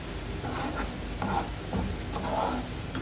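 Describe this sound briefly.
Tomato masala with ground coconut paste sizzling faintly in a non-stick pan as a spatula stirs it through.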